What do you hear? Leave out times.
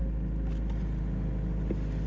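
New Holland Kobelco E50.2 mini excavator's diesel engine running steadily under load while digging, with a few short knocks and scrapes of the bucket working.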